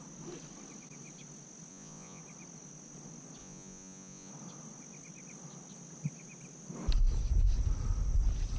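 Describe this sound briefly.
A steady, high-pitched chorus of crickets.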